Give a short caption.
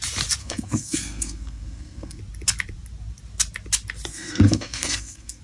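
Handheld alcohol-ink applicator with a foam pad dabbed onto tape on a sheet of paper, giving light soft taps.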